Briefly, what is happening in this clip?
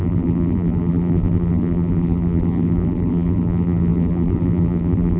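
Cabin noise of a Boeing 737 MAX 8 in its initial climb after takeoff: the CFM LEAP-1B turbofan engines at climb power and the rush of airflow make a loud, steady low roar with a faint steady hum.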